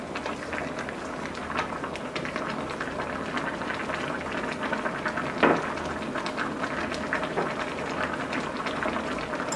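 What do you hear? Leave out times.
Thick soy-based braising sauce bubbling steadily in a stainless steel pan over a portable gas burner, with a few sharp clicks of a wooden spoon and metal fork knocking the pan as the braised chicken and noodles are stirred.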